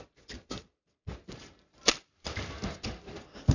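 Badminton rackets hitting a shuttlecock in a fast doubles rally: a quick string of sharp hits, the loudest about two seconds in and just before the end.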